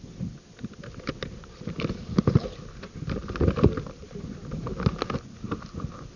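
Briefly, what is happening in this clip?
Irregular light knocks and low thumps at an uneven pace, with some low rumbling between them.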